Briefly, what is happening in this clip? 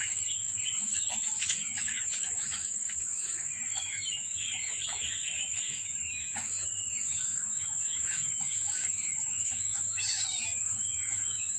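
A steady high-pitched insect trill.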